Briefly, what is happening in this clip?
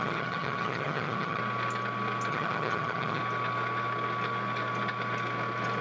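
A 14x40 metal lathe running steadily with its spindle turning: an even whine and hum from the machine, with the boring cutter finished cutting and no chip noise.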